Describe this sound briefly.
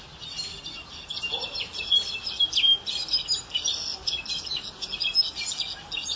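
Songbird singing: bursts of rapid, high twittering with short scattered chirps between them.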